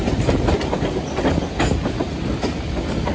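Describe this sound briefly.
Heritage railway coach running along the track, its wheels rumbling steadily with scattered clicks over rail joints and pointwork.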